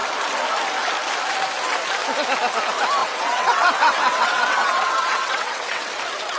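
Studio audience laughing and applauding after a punchline, with one person laughing loudly over the crowd about halfway through.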